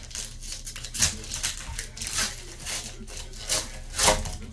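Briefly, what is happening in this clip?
Plastic and foil wrapping on packs of football trading cards crinkling and tearing as they are opened, in a string of short rustles.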